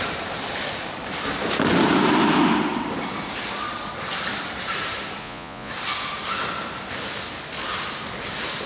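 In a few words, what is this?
breakfall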